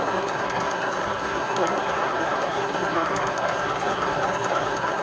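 Vertical milling machine running at just over 500 RPM, its 12 mm high-speed steel end mill taking a half-millimetre (20 thou) cut in a metal block. A steady machine hum with several steady tones running through it.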